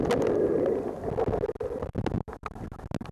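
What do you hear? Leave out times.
Small waves sloshing and slapping against a camera held at the water's surface.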